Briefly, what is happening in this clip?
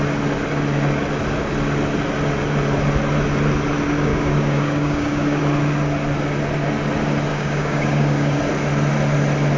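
A personal watercraft engine driving a flyboard's water jets.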